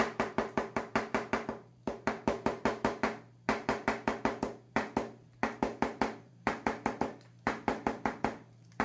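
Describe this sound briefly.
Chef's knife rapidly chopping green onion on a plastic cutting board, in fast runs of strokes broken by short pauses.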